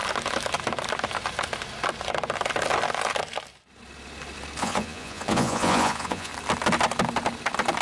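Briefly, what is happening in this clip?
Sugar cubes crunching and crackling under a slowly rolling car tyre.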